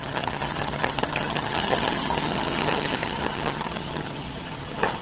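Rain falling on an umbrella and wet pavement, many drops ticking, over a steady low mechanical hum.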